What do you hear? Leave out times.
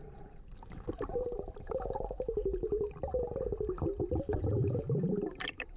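Sea water gurgling and sloshing around the camera, with scattered sharp clicks throughout.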